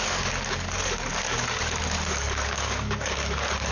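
White plastic mailer bag crinkling as it is handled and opened by hand, a continuous run of small crackles.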